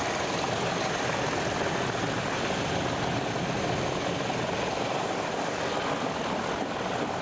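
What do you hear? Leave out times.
English Electric Class 37 diesel locomotives working hard under power, heard from a carriage window behind them.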